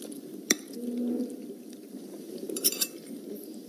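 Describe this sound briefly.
Cutlery clinking and tapping on plates as people eat.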